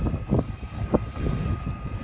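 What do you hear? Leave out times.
Turbine-powered RC scale helicopter, a model of an Airbus EC135, in flight.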